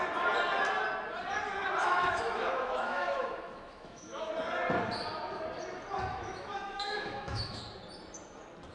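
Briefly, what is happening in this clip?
Indoor basketball game: a basketball bouncing on the gym floor amid players' and spectators' voices and calls, echoing in the large hall.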